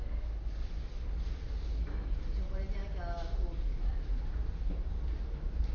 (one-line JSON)
{"date": "2008-03-07 07:42:00", "description": "Brussels, Midi Station, homeless conversation", "latitude": "50.84", "longitude": "4.34", "altitude": "28", "timezone": "Europe/Brussels"}